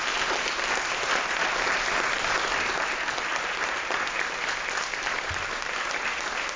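Audience applauding: dense, steady clapping from a roomful of people.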